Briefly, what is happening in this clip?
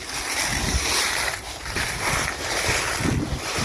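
Footsteps crunching through dry fallen leaves at a steady walking pace, with wind rumbling on the microphone.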